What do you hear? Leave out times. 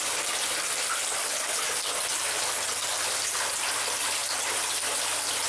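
A steady rushing hiss with a faint low hum underneath, unchanging throughout, with no distinct knocks or taps.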